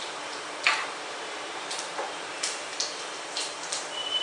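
Mustard and cumin seeds spluttering in hot oil for a tadka (tempering): about ten sharp, irregular pops over a faint hiss.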